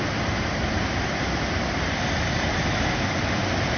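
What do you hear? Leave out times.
Ocean surf breaking and washing up a sandy beach, a steady rushing noise.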